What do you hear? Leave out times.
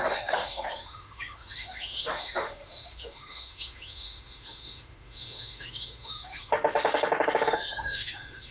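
Many small birds chirping over and over.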